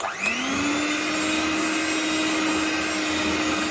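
Electric hand mixer starting up, its motor whine rising quickly in pitch and then holding steady as the beaters mix flour into whipped eggs and sugar for a sponge batter.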